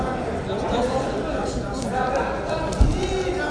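Voices of coaches and spectators in a large sports hall, echoing, with a single dull thud on the wrestling mat about three seconds in.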